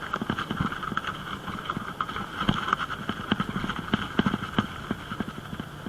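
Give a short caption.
Bicycle and its handlebar-mounted camera rattling and knocking as the bike rolls over bumpy paver-brick paving.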